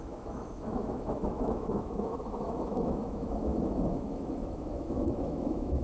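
Thunder rumbling and crackling in a long peal, swelling about a second in and staying loud with several sharper cracks.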